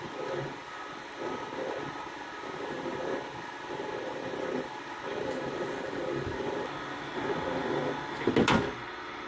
Sound effects > Objects / House appliances
COMAv-Samsung Galaxy Smartphone VHS Tape Inserted to VCR, Start, Run, Stop, Eject, Insert Nicholas Judy TDC
A VHS tape being inserted into a VCR, starting, running, stopping, ejecting and inserting.
eject, insert, Phone-recording, run, start, stop, tape, vcr, vhs